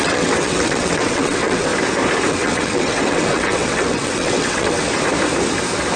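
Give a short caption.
Small 1920 steam locomotive running along the line, heard from its front pilot: a steady hiss of steam over the clatter of wheels on the rails.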